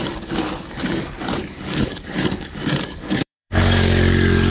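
A busy, irregular jumble of sounds, then a sudden cut about three and a half seconds in, after which an engine runs steadily at idle.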